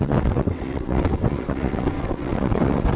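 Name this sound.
scooter engine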